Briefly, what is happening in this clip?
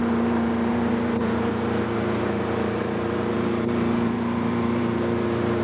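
The sawmill's engine running at a steady speed, with an even, unchanging hum.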